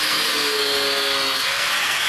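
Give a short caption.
Angle grinder grinding down a rusty steel hatchet head, its motor whine wavering as the disc bites.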